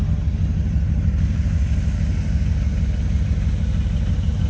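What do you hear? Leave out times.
1969 Chevrolet Corvette Stingray's V8 engine idling steadily at a low, even pitch.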